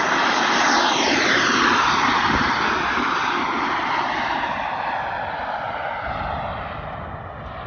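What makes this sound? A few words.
RC jet turbine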